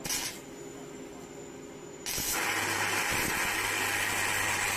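Stick (MMA) welding arc from a Sanrex MMA-400 Plus DC inverter welder with a 12-gauge electrode on thin steel pipe: after a short tap early on, the arc strikes about two seconds in and then burns steadily and loudly, with a low hum underneath.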